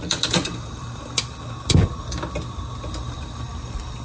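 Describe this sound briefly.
A pot of water at the boil on a gas stove gives a faint steady background.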